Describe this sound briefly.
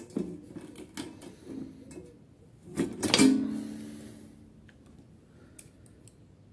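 Small irregular clicks, taps and knocks of metal and plastic parts as a replacement starter motor and its long mounting bolt are fitted onto a Briggs & Stratton InStart mower engine.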